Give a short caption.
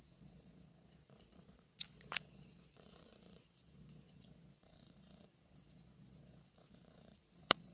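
Siberian kitten purring steadily.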